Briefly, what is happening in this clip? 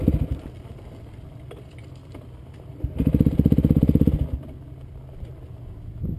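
Dirt bike's single-cylinder engine running steadily close to the microphone.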